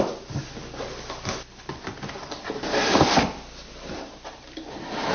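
Cardboard shipping box being opened by hand: flaps pulled apart with scraping, rustling and a few light knocks, then a longer rustle of cardboard and foam packing about two and a half seconds in, and more rubbing near the end as hands reach in among the foam blocks.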